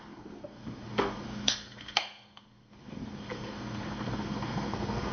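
Beer cans snapping open with a few sharp hissing pops about a second or two in, then, from about two and a half seconds in, beer pouring steadily from two cans at once into a plastic bowl.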